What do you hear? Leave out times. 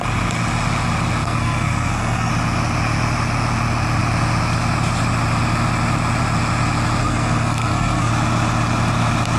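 Farm tractor diesel engine running steadily as a front loader works.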